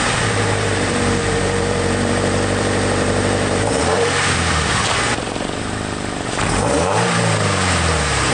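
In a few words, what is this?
car engine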